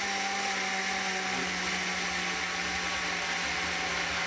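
Electric blender running steadily, puréeing raw potatoes and onion into a smooth, wet mash for potato pancakes. Its motor pitch drops a little right at the start, then holds steady.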